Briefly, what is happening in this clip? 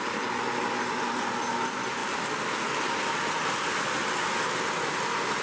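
Lionel 736 Berkshire toy steam locomotive and its cars running on three-rail O-gauge track.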